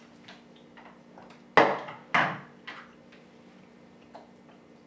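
Plastic blender lid being taken off the container and set down on a wooden table: two sharp clunks about two seconds in, half a second apart, then a few lighter clicks.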